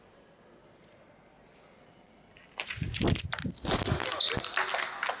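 A quiet room for about three seconds, then the thud of a gymnast landing a backward somersault on a hard floor, followed at once by an audience clapping and cheering.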